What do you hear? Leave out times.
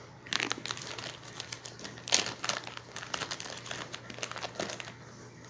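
Packaging crinkling and crackling as a small wax melt loaf in a foil pan is unwrapped by hand.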